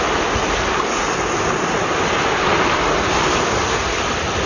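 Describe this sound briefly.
Ocean surf: waves breaking and washing up the shore in a steady rush that swells gently and eases.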